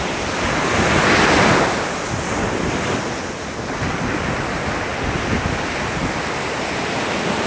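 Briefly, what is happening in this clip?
Small sea waves breaking and washing up a sandy beach.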